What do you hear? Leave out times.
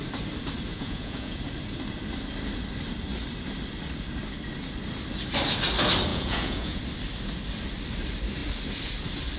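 Freight cars of a manifest train rolling past close by: a steady rumble with the clickety-clack of wheels over the rail joints and a thin, faint squeal.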